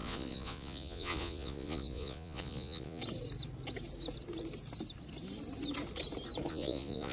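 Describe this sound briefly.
Pigeon squabs begging to be fed: a continuous run of high, repeated squeaks with wing flapping. Adult pigeons coo low underneath.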